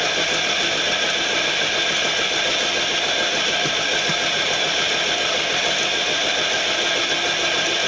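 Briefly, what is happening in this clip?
Charcoal briquette extruder driven by a 5 hp electric motor, running steadily under load as it pushes out a briquette log, with an even, high-pitched whine.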